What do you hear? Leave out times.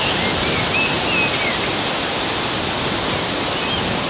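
Steady hiss with small birds chirping in a few short bouts.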